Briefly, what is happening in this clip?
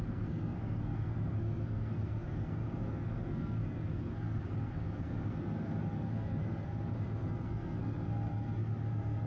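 Cabin noise of a Boeing 777-300ER heard from a window seat: its GE90 engines and airflow make a loud, steady drone, with a strong low hum and a faint steady whine above it.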